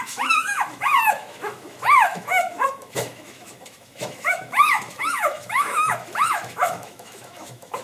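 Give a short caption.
Young Drentsche Patrijshond puppy squealing and whining in short, arching cries, in three bouts, while it is handled and set on the scale to be weighed.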